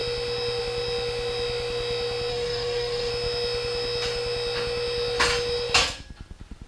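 QuickJack portable car lift's electric hydraulic power unit running steadily with a high-pitched hum as it raises the lift. Near the end there are two sharp clicks, and the motor cuts off.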